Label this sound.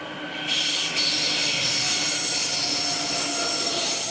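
train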